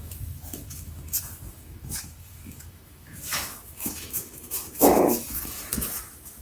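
Yorkie puppies at play, with faint scuffs and ticks. One puppy gives a short whimpering cry about four and a half seconds in, the loudest sound, and a softer one comes about two seconds later.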